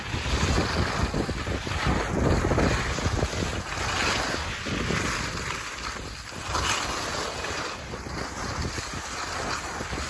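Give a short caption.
Wind rushing over the microphone of a skier heading downhill, with the hiss of skis scraping over packed snow swelling and fading through the turns.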